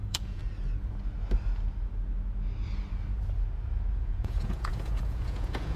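Several sharp clicks and knocks, with a brief scratchy rustle, as plastic car trim and wiring are handled, over a steady low hum.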